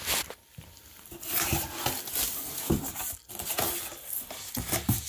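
Cardboard shipping box being opened by hand: flaps bent back and cardboard scraping and rustling, with a few sharp knocks and taps, the loudest about three seconds in.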